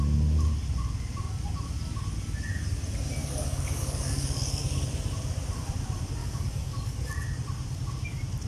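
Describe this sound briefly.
Outdoor ambience.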